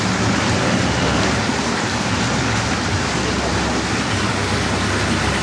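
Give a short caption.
Steady, even hiss of water.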